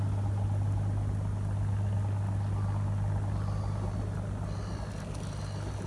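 A steady low mechanical hum, engine-like, holding one unchanging pitch.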